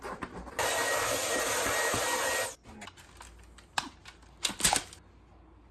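Cordless stick vacuum, a Dyson V10, switched on for about two seconds and then off, giving a loud hiss with a thin high motor whine. This is followed by a few sharp knocks of handling.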